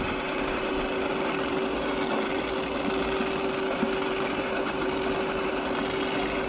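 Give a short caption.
Electric garden shredder running at speed as conifer branches are fed in, its motor's steady hum under the crunch and rattle of wood being chipped.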